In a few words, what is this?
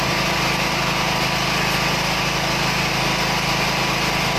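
background noise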